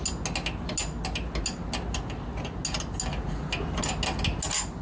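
Small metal clicks and clinks of a wrench on a brake hose fitting, turned in short strokes and repositioned while the fitting is threaded in. The clicks come irregularly, with a quicker cluster of sharper ones near the end.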